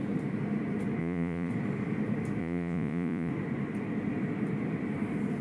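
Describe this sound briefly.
Automatic car wash machinery running, heard from inside the car: a steady motor hum with the hiss of water spray, and faint irregular ticks as the cloth curtain strips and droplets hit the car.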